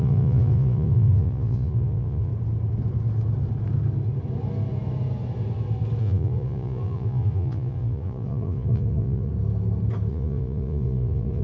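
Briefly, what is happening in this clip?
Cummins ISL9 diesel engine of a 2010 NABI 40-SFW transit bus running under way, heard from on board as a steady low drone.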